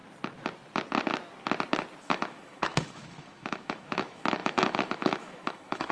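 Fireworks display: a rapid string of sharp bangs and crackling reports from bursting shells, coming in quick clusters with short gaps, with a louder single bang a little past two and a half seconds in and another near the end.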